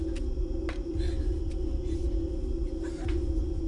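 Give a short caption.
Suspense soundtrack of a horror film.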